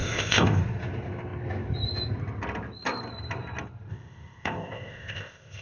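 Key turning in the lock of a glass shop door as it is locked: a sharp click about half a second in, then a few lighter clicks and two short squeaks, with a low rumble fading out.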